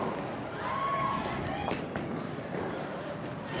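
Bowling alley noise: a ball rolling down the lane and pins clattering, with background chatter.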